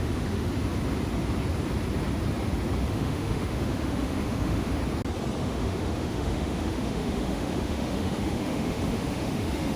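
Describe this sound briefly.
Steady rushing of Brandywine Falls, a 60-foot waterfall pouring over a rock ledge.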